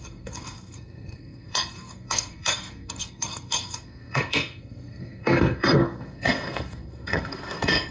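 A metal spoon scraping and tapping against a ceramic bowl to knock softened butter out into a mixing bowl: about a dozen sharp clinks and knocks starting about one and a half seconds in, a few heavier ones around the middle.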